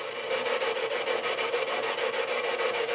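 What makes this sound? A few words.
metal lathe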